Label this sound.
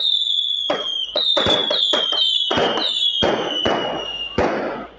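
firecrackers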